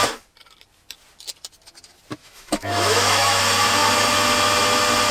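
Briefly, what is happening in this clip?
Machine drill spindle motor spinning up and running steadily while a 3.5 mm twist drill bores into a small metal part.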